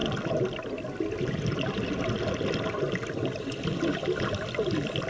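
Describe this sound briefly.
Scuba diver's exhaled bubbles bubbling and gurgling underwater, an irregular, continuous bubbling with short wobbling pitch glides.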